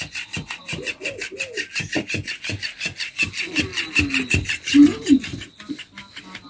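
Flopping fish cat toy wagging against fabric: a fast, even rasping beat of about six strokes a second. Over it in the middle come a few soft, low cooing voice sounds.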